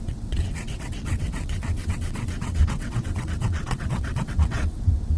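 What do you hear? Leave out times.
Nail file rasping across the edges of natural fingernails in quick back-and-forth strokes, shaping the nails.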